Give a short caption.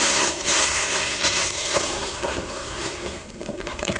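Plastic packaging crinkling and rustling as it is handled and pulled apart.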